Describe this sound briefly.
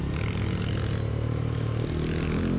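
ATV engine running under riding load, its speed rising and falling repeatedly as the throttle is worked, with scattered knocks and rattles over rough ground.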